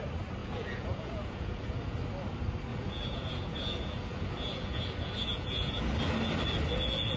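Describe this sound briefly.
Street noise of idling vehicle engines with people talking in the background.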